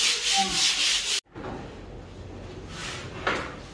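A painted wall being rubbed down by hand before repainting: quick, even rasping strokes, about five a second, that cut off abruptly about one and a half seconds in.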